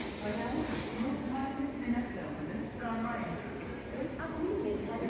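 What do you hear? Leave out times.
Railway platform ambience beside a train: a steady low rumble with people's voices over it.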